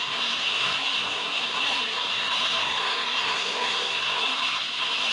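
Band sawmill running with its blade sawing lengthwise through a log of salam, a hardwood. It makes a steady, unbroken whine over a hiss.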